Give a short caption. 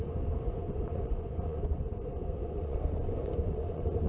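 Steady wind rush and road rumble on the microphone of a camera riding along on a road bike during a race, with no letup.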